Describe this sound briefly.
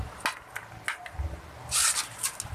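A metal spoon clinking and scraping against an aluminium pot, with short splashes and drips of water as boiled glutinous rice balls are scooped out.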